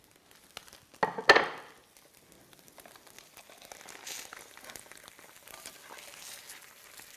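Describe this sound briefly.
Hot brown butter crackling faintly in a wrought-iron pan as a slab of tofu is lifted out with a wooden spatula and a metal spoon.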